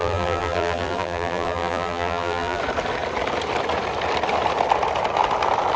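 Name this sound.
siren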